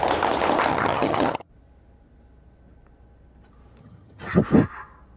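A few people applauding for about two seconds. Then a high steady beep lasts about two and a half seconds, and two quick thumps on a microphone come about four and a half seconds in.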